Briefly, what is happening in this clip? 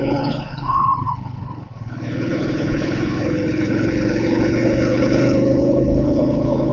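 Royal Enfield Thunderbird 350 Twinspark's single-cylinder four-stroke engine running under way, heard from the rider's seat; it runs smoothly.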